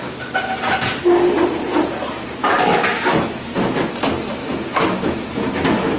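Warigo soba noodles being slurped: a series of short hissing slurps, six or seven pulls a second or so apart.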